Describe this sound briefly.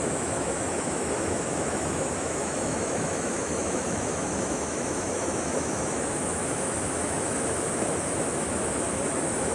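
Steady rush of stream water pouring into a rock-walled pool from a small cascade, an even hiss with no breaks.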